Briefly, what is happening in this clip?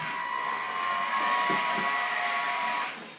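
Whine of an RC Land Rover Defender 110's small electric drive motor and gearbox as the model truck drives along, towing a trailer.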